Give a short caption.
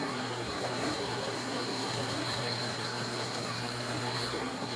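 1995 Sharp 10,500 BTU window air conditioner running just after start-up: steady compressor hum under the rush of the fan blowing air. The fan motor runs on newly replaced front and rear bearings.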